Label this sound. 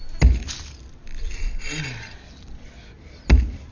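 pickaxe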